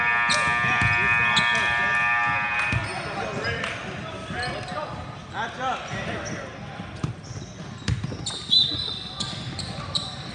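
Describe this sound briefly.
Basketball dribbled and bouncing on a hardwood gym floor during play, with indistinct players' and spectators' voices echoing in a large hall.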